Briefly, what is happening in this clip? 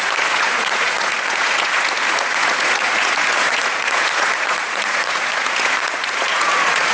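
Concert audience applauding steadily: a dense wash of many hands clapping that goes on without a break.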